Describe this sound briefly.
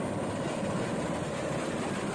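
Sikorsky Black Hawk helicopter running on the ground with its rotors turning: a loud, steady engine whine and rotor noise.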